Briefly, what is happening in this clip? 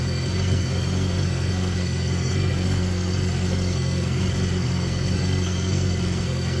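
BMW S1000R's inline-four engine idling steadily, running on a newly fitted manual cam chain tensioner that is being adjusted to cut the cam chain rattle.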